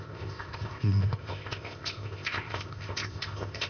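Wet, clicky mouth sounds of a person chewing hot food, over a steady low hum. A short low 'mm' comes about a second in.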